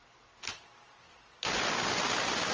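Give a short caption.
A few clicks as the DADI DA-968 ultrasonic cleaner's panel buttons are pressed.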